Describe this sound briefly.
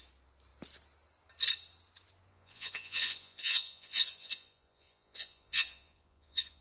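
A steel hoe chopping and scraping at packed soil and leaf litter, clearing built-up dirt from along a fence.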